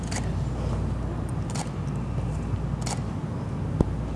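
Canon EOS R6 camera shutter firing a series of single frames, a short click about every second and a half, over a steady low hum.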